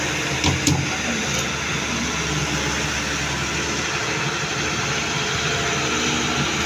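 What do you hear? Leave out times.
CAT tracked excavator's diesel engine running steadily as the boom and bucket swing.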